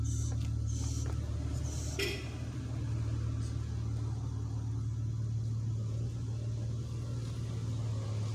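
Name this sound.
car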